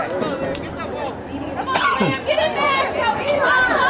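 Several people talking and calling out over one another, with a single sharp click about halfway through.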